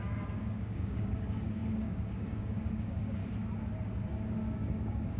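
Steady low drone of ship diesel engines running.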